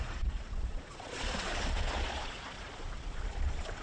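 Water rushing and washing along the hull of a moving car ferry, swelling and easing, with wind buffeting the microphone in low gusts, strongest at the start.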